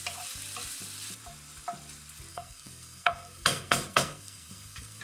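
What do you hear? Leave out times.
Diced chicken and sage leaves sizzling in oil in a non-stick frying pan, stirred with a wooden spoon that clicks and scrapes against the pan.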